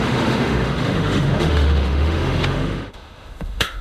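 Small tipper truck's diesel engine running as the truck sets off, with a deep steady hum that swells briefly about two seconds in. The sound cuts off about three seconds in.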